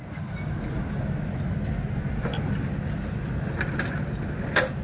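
Outdoor street-market ambience: a steady low rumble fading in at the start, with scattered light clicks and one sharper clack near the end.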